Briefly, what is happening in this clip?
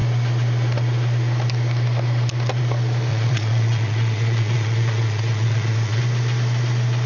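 A 1986 Kenmore 60 Series direct-drive washer's motor and transmission running through the spin cycle, with a steady, loud low hum.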